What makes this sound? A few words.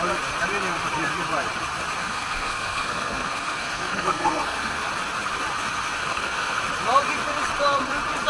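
waterslide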